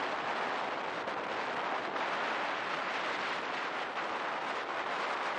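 Steady rushing wind and tyre noise from a car moving at speed, with no distinct engine note standing out.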